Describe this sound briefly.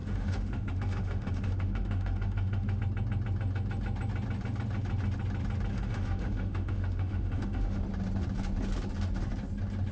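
Excavator-mounted hydraulic breaker hammering rock, heard from inside the operator's cab: a rapid, steady rattle of blows over the excavator's diesel engine running under load.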